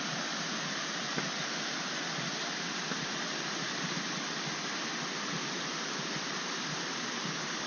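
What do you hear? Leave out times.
Steady rush of a mountain stream running over rocks and small cascades.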